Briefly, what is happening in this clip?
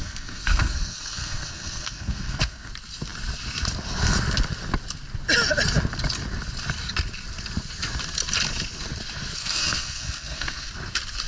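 Skis sliding and scraping over packed, tracked snow, with wind rumbling on the microphone.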